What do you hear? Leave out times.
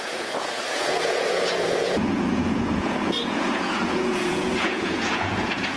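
Volvo crawler excavator and Volvo articulated dump truck at work, with diesel engines running as the excavator digs and loads the truck.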